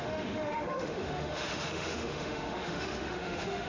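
Indistinct babble of many people's voices talking at once in a large indoor hall, steady and without any one clear voice, over a low room hum.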